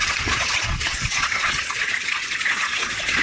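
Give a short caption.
Water splashing and sloshing in an inflatable paddling pool as a small child moves about in it.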